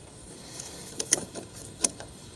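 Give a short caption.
A handful of sharp, irregularly spaced clicks as pliers grip and squeeze the spring hose clamps on the throttle body's hoses.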